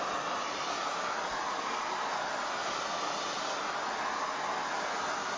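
Hand-held propane torch burning with a steady, loud hiss of gas and flame, which stops shortly before the end.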